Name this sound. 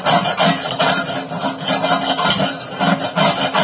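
metal scraping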